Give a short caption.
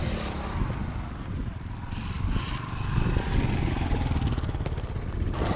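Small motorcycle engine running as the bike rides along a rough gravel track, with wind and track noise on the microphone.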